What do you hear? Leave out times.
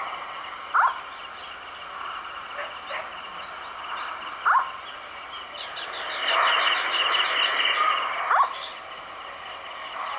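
Indian scops owl calling with short, rising notes.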